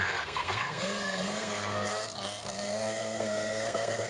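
Small hatchback rally car's engine coming off the throttle into a hairpin, then revving hard out of the bend about half a second in and holding high revs as it accelerates away.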